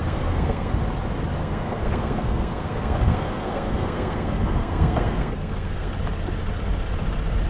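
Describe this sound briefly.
A four-wheel drive's engine running steadily as it drives a dirt track, with tyre and gravel noise, picked up by a camera mounted on the outside of the vehicle.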